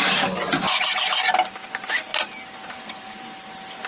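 A hand file rasping back and forth across a 4.5 mm Sleipner steel knife blade in quick strokes, cutting the bevel by hand. The filing stops abruptly about a second in, a few lighter scrapes follow, and a single sharp click comes a little after the middle.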